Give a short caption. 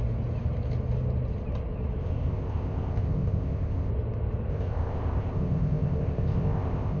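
Inside a moving city route bus.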